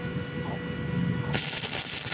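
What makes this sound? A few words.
welding arc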